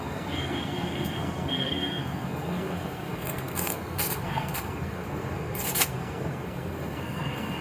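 Velcro-edged mosquito net being pulled and pressed onto a balcony window grille: several brief scratchy rasps about halfway through and a sharper one a couple of seconds later, over a steady low rumble.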